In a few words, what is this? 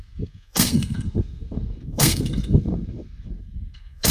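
rifle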